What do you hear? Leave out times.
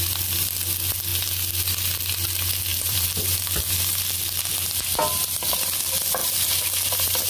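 Sliced onions sizzling in a little cooking oil in a nonstick wok, with a steady hiss. They are stirred with a wooden spatula that scrapes and knocks against the pan now and then. A steady low hum runs underneath.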